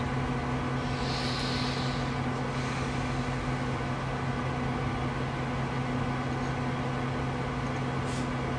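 A steady low electrical hum. Near the end come a few faint clicks, the sharpest with a brief ring.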